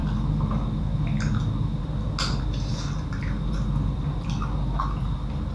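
Wet chewing and lip-smacking of a person eating sauce-coated fried chicken, with small sticky squelches as fingers pull the meat apart and one sharper click about two seconds in, over a steady low hum.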